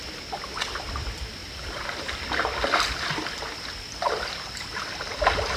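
A hooked channel catfish splashing at the water's surface during the fight, in irregular bursts, the loudest about three seconds in and again about five and a half seconds in.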